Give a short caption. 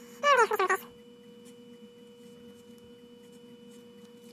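Steady low hum with faint steady tones underneath. It is broken by short, loud cries that fall steeply in pitch.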